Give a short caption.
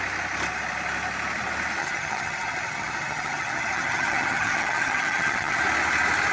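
Farm tractor's diesel engine running steadily under load as it pulls a disc furrowing implement through the soil.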